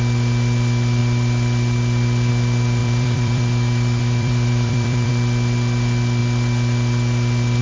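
Steady electrical hum on an old film soundtrack: a low buzz with fainter, higher steady tones above it, and no other sound.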